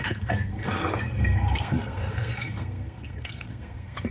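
Cutlery clinking and scraping against plates during eating, in a series of short, sharp clinks.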